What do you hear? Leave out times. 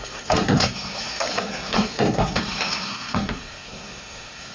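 Lotion being squeezed from a squeeze bottle's nozzle into jars: wet squirting and sputtering, with clicks and knocks of the jars and bottle being handled.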